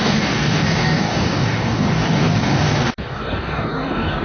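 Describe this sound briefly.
Turbofan engines of a U.S. Air Force C-17 Globemaster III taxiing close by: a loud, steady jet roar with a whine that slowly rises and falls in pitch.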